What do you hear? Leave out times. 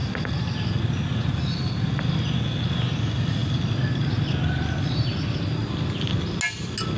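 A metal slotted spatula clinks and taps against a frying pan as fried egg and vegetables are lifted onto bread, with a few scattered sharp clinks and a quick run of small ticks.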